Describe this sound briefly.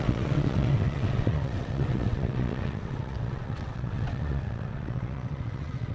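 Suzuki GSX-8S motorcycle being ridden, its parallel-twin engine running steadily beneath a low rumble of wind on the microphone.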